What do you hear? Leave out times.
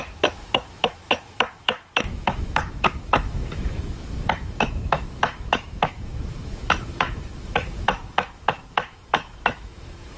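Axe chopping into a fallen dead tree trunk.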